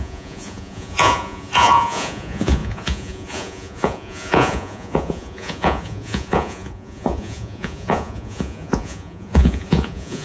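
Knife cutting bread dough into portions on a floured wooden board: a series of irregular sharp knocks of the blade against the board, the loudest about four and a half seconds in.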